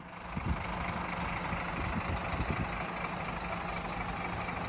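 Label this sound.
bus engine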